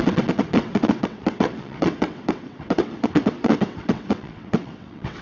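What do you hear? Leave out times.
Fireworks display.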